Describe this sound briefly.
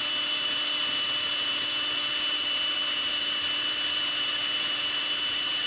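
Makita cordless drill drilling a hole into the metal of a small milling machine.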